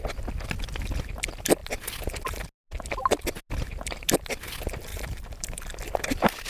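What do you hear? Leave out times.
Close-miked eating: wet chewing and lip-smacking with many short clicks, and hands squishing gravy-soaked rice.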